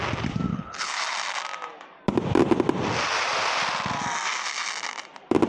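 Aerial fireworks going off: a sudden loud burst about two seconds in and another near the end, each breaking into fast crackling, with softer crackle and hiss between them.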